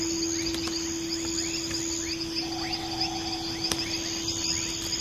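Tropical rainforest ambience: a steady high chorus of insects, with short falling chirps repeating about twice a second over a steady low hum.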